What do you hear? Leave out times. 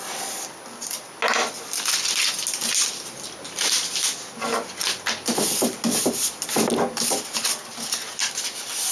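Contact paper and its backing sheet crackling and rustling in irregular bursts as they are cut with a hobby knife, peeled and handled.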